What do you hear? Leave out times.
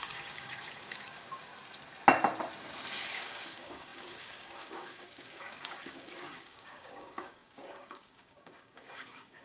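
Water poured into a hot kadhai of masala and potatoes hisses and sizzles.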